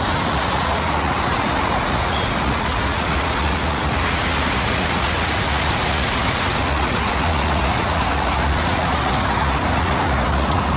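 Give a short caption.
Steady road traffic noise: an even hiss with a low rumble underneath, no single vehicle standing out.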